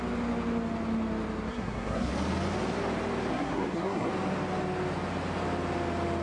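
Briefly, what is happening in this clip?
Mobile crane's engine revving to drive the hoist as it lifts a bundle of tires: a short rev up and back down.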